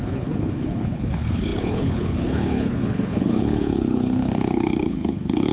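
Street traffic: engines of passing road vehicles, among them a small truck and motorcycles, running as a steady rumble. One engine passes close and grows loudest in the second half.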